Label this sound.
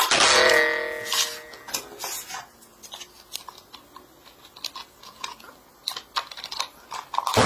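toy train motor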